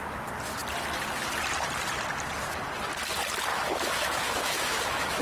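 Bare feet wading into shallow river water, splashing irregularly with each step from about two and a half seconds in, over a steady low rush of the river.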